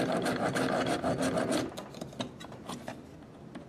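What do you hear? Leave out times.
Hacksaw blade sawing through a PVC plastic pipe in rapid back-and-forth strokes.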